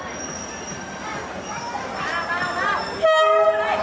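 Diesel locomotive horn sounding one loud, steady blast of about a second near the end, as the train pulls into the platform. Before it, the waiting crowd's voices can be heard.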